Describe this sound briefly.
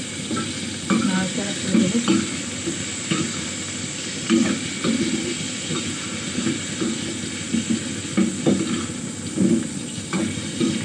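Food sizzling in hot oil in a steel frying pan on high heat.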